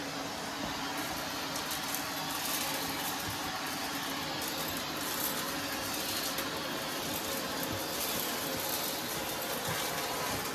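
Vacuum cleaner running steadily as its wand sucks up scattered confetti and glitter from a hardwood floor, with occasional small ticks of debris going up the tube.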